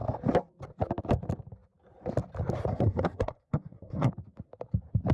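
Handling noise from a phone camera being picked up and repositioned by hand: irregular knocks, taps and rubbing of fingers against the phone's microphone.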